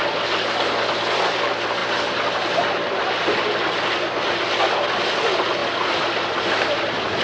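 Wind buffeting the microphone and water rushing past a moving motor launch, with the launch engine's steady hum underneath.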